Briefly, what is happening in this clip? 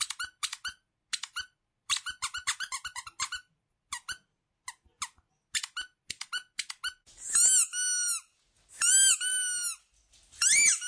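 Rubber squeaky dog toy squeezed over and over.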